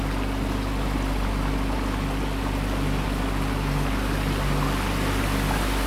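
A small motorboat's engine running steadily, a constant low hum, with the rush of water and wind along the boat.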